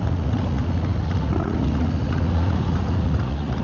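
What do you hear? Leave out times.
Harley-Davidson Road Glide's V-twin, fitted with a TBR aftermarket exhaust, rumbling steadily as the bike rolls along at walking pace.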